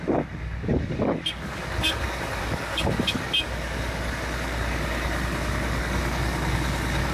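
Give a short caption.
Refuse truck's diesel engine idling steadily.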